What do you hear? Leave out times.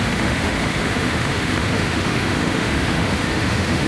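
Steady, loud helicopter engine and rotor noise.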